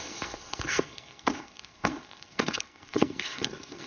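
Boot footsteps crunching on frost-covered pond ice, about two steps a second.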